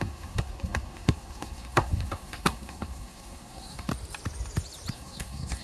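Irregular sharp taps and knocks, several a second, over a low rumble.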